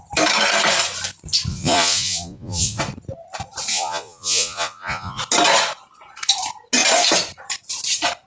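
A metal hoe chopping and scraping through a pile of loose soil on a ceramic-tiled floor, breaking up clods of earth. It makes about ten short, irregular scraping strokes of the blade against the tiles, stopping shortly before the end.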